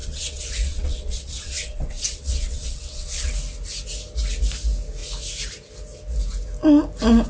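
Hands handling a phone that is recording, with fingers rubbing and scraping close to its microphone in a run of short scratchy rubs and a low rumble. Near the end come a few short voice sounds.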